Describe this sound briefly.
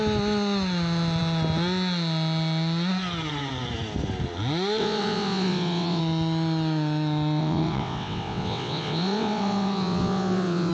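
Stihl MS 271 two-stroke chainsaw running at full throttle while cutting through a log, its pitch sagging as the chain bites and recovering again and again.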